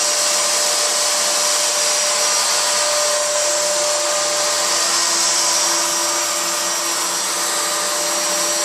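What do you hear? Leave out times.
Homemade CNC router table's router running steadily as its bit carves a board, over the steady rush of a dust collector. A few whining tones start and stop along the way.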